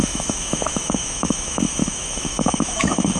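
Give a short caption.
Light, irregular splashes and drips of water from a fishing net being pulled in by hand while wading in a shallow stream.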